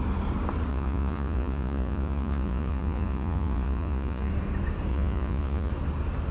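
A steady low engine hum over general outdoor street noise.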